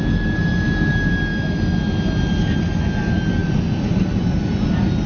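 Cabin noise of a Boeing 767-300ER on approach: a steady low jet-engine and airflow rumble, with a thin high whine that slides slowly down in pitch and fades about three and a half seconds in.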